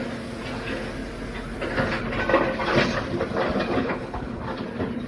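Hidromek 140 tracked excavator running while its bucket handles broken stone and paving rubble into a steel dump truck bed: a steady engine hum under dense clattering and knocking of rocks, loudest about two and a half seconds in.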